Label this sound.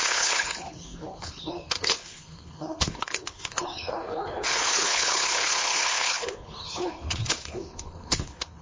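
air compressor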